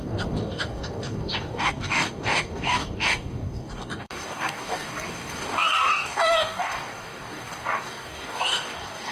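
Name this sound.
frog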